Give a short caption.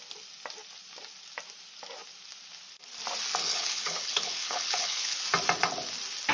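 Diced onion frying in hot olive oil in a nonstick pan, sizzling with many small crackles and pops.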